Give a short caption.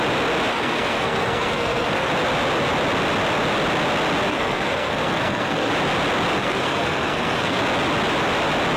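RC Tiger Moth model biplane in flight, its motor and propeller heard from a camera on board.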